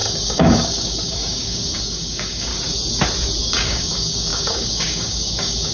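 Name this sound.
knock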